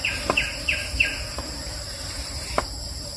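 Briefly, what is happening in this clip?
Forest ambience: a steady high insect drone.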